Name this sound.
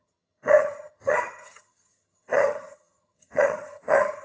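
dog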